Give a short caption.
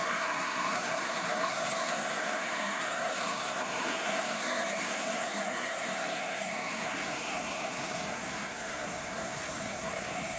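Steady, loud hiss of steam from a standing steam locomotive.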